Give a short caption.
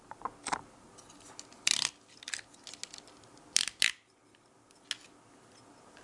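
Lego plastic pieces clicking and rattling as they are handled and pressed together: a scatter of sharp clicks.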